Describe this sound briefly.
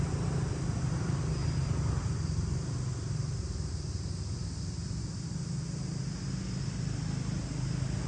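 Steady low motor hum running throughout, under a constant high hiss.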